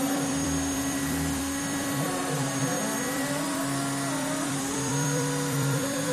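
CNC router running a program in the air, cutting nothing: a steady motor tone under the whine of the axis drive motors, whose pitch glides up and down as the gantry speeds up, slows and holds speed.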